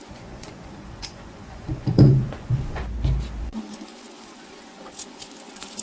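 Small clicks and light knocks of plastic and metal parts being handled and fitted together on a Dremel VersaTip butane soldering iron, with one louder knock about two seconds in followed by brief rustling, and a cluster of quick clicks near the end.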